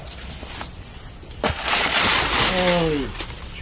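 A sharp knock, then about a second of loud rustling among dry banana leaves, followed by a man's short voiced sound that falls in pitch.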